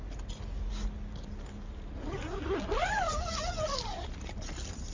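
A tent door zipper being worked, with faint rustling of fabric. A short wavering pitched sound rises and falls around the middle.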